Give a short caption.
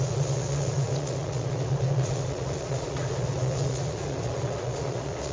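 Aerial tramway cabin running along its track ropes, heard from inside the cabin: a steady low hum and rumble that gently swells and eases.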